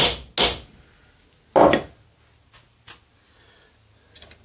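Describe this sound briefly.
Small hammer tapping a brass buttplate down onto a wooden gunstock to seat it. One strike.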